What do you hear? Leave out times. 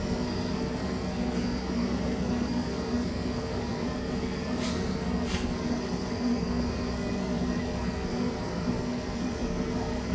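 Steady machine hum and air hiss of the running fire-test apparatus and its extraction.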